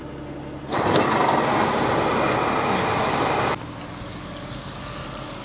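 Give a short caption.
A vehicle engine idles steadily.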